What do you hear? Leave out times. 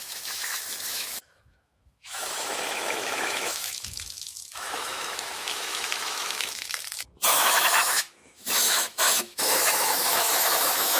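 Water from a garden-hose spray nozzle jetting onto and into a bare Pontiac 400 cast-iron engine block, rinsing the cleaner out of its passages. It comes in several hissing bursts.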